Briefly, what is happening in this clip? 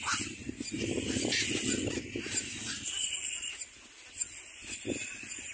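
Little black cormorants calling at the nest.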